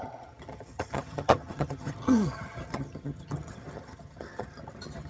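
Handling noise from hands pressing and shifting a vinyl dash pad on a car's metal dash: a few sharp knocks and clicks, and a short falling squeak a little over two seconds in.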